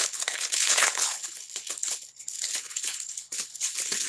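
Plastic trading-card pack wrappers being torn open and crinkled by hand, an irregular run of crackling rustles. A short hum of a voice near the end.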